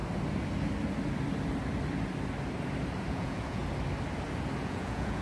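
Steady low rumbling ambient noise, even throughout with no distinct sounds standing out.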